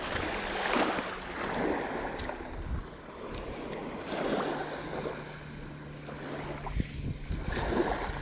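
Small waves washing and surging against shoreline rocks, rising and falling about once a second, with wind on the microphone.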